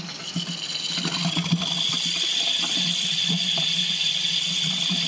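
Mains water hissing and sputtering through a Pentair PRF-RO reverse osmosis unit and its tubing, just after the supply is turned on and the water works its way through. The hiss builds over the first couple of seconds, then runs steadily.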